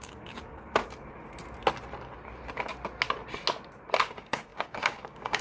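Stiff clear plastic blister packaging being pried open by hand: an irregular run of sharp crackles and clicks.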